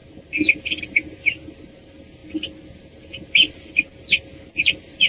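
European starling giving short, high chirps and whistles, a few scattered notes at first, then coming quickly one after another in the last couple of seconds.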